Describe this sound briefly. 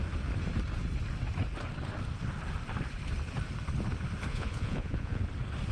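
Wind buffeting the microphone over the rumble of mountain bike tyres on a dirt forest trail during a fast descent.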